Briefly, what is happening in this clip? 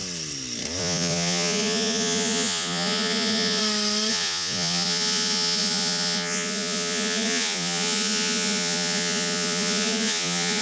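Stihl MS 250 two-stroke chainsaw running at full throttle while cutting into a sengon trunk.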